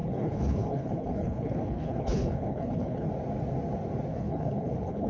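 A kitchen door shutting with a single sharp knock about two seconds in, over a steady low hum.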